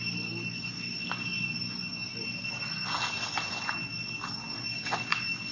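Forest ambience: a steady high-pitched insect drone, with a scatter of short clicks and rustles from about three seconds in.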